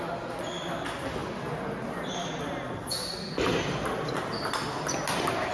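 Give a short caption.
Table tennis balls clicking off bats and the table in scattered, irregular sharp ticks.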